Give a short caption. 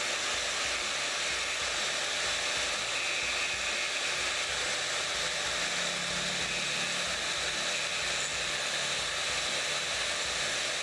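Handheld electric angle grinder running steadily with a high whine, its abrasive disc grinding down the edge of an acrylic turn-signal lens to make it fit.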